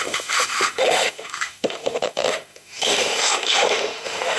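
Irregular rustling, scraping and clicking of handling noise close to the microphone, with a brief squeak about a second in and a denser stretch of rubbing about three seconds in.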